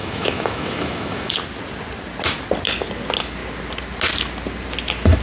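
Close-miked chewing of a Dutch eierkoek filled with whipped cream and topped with freeze-dried strawberry: a scatter of sharp, wet mouth clicks and small crunches, the loudest a little over three and a half seconds in.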